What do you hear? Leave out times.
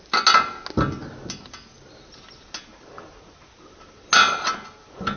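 Light metallic clinks as the outer wheel bearing and its hardware are fitted by hand into a W123 front hub on the spindle.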